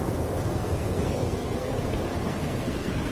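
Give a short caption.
Typhoon wind rushing steadily, swelling and easing in gusts.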